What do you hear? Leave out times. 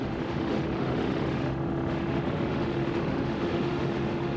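Benelli TNT 125's single-cylinder engine running on the move, heard from a helmet camera.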